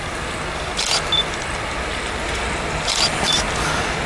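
A few faint, sharp clicks: one about a second in, then two close together around three seconds in, over a quiet steady background.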